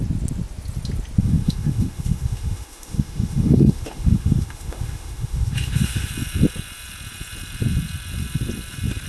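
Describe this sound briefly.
Wind buffeting the microphone in uneven gusts, a low rumble.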